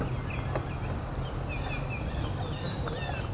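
Birds chirping in many short, gliding calls over a steady low rumble, with a few faint clicks from a hand can opener working around a can of sweet corn.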